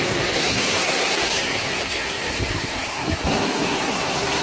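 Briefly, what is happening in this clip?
Sea surf washing over a rocky shore.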